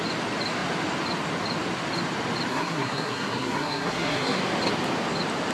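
Steady rushing outdoor background noise, with a faint high-pitched chirp repeating about three times a second.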